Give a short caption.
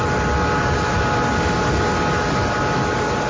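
Floodwater rushing, a loud steady noise throughout. Over it a steam locomotive whistle sounds long held chords.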